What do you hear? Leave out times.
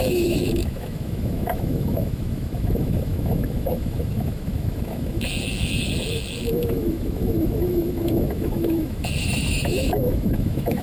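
Steady low rumble of wind and water on the microphone of a small fishing boat, with faint muffled voices.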